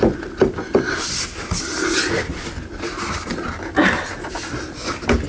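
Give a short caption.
Hands pressing and sliding a long glued board against a wall: irregular light knocks and rubbing, with someone breathing hard while holding it overhead.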